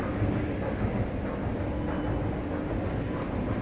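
Train station ambience: a steady low rumble with no distinct events.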